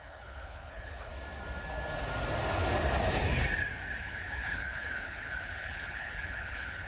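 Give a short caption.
An LNER InterCity 225 electric express, a Class 91 with Mark 4 coaches and a driving van trailer, passing through at speed.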